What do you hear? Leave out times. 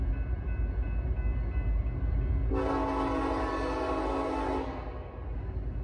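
Locomotive air horn on an approaching BNSF coal train sounding two long blasts for a grade crossing.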